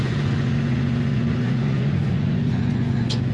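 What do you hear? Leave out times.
Kawasaki Mule utility vehicle's engine running steadily, just after being started.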